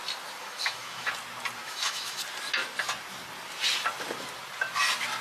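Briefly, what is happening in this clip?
Scattered sharp clicks and light metallic taps as a new brake pad is worked into a Jaguar XF's rear brake caliper carrier by hand.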